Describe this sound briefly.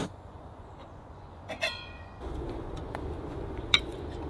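Snow Peak GigaPower Stove Auto canister stove.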